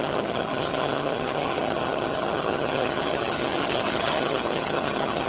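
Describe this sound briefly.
Steady hiss with a faint constant hum from the stove as vermicelli cooks in a frying pan.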